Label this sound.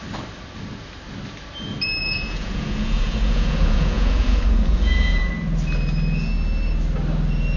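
hum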